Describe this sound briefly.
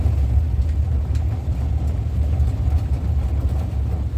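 Car engine and road noise heard from inside the cabin while driving on a rough, narrow road: a steady low rumble.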